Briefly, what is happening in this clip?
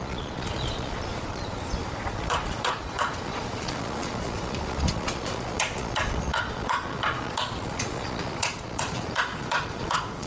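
A blade chopping at a wooden stick.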